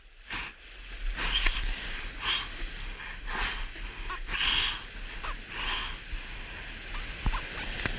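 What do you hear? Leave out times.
Sea water splashing and sloshing around a surfboard and its mounted action camera as a surfer paddles through broken waves.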